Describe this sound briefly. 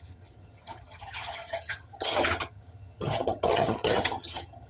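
Utensils being washed by hand in a basin of water.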